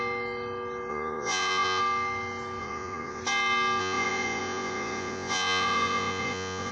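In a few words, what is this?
church bell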